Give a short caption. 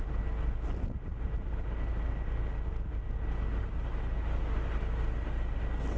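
Wind buffeting the camcorder microphone: a loud, steady low rumble.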